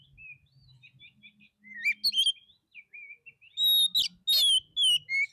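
Oriental magpie-robin singing a run of varied whistled phrases, softer at first, then louder from about one and a half seconds in, with the loudest, harsh chattering notes near the end.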